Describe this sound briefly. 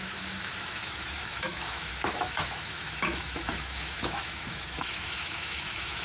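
Food sizzling as it fries in a pan, stirred now and then with a utensil that clicks and knocks against the pan.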